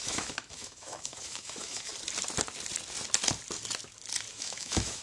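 Paper and plastic wrapping crinkling and crumpling in the hands as a parcel is unwrapped, with a few soft thuds of the package being handled, one near the end.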